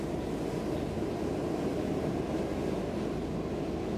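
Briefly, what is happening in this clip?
Stockholm Metro C14 subway car running through a tunnel, heard from inside the car: a steady, loud rumble of wheels on rail and running gear, with a few faint clicks.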